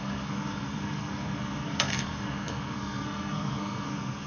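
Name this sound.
spoon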